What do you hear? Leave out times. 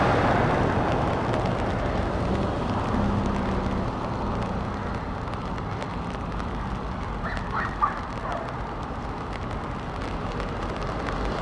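Heavy trucks and cars passing on a wet road, tyres hissing on the wet tarmac over the diesel engines.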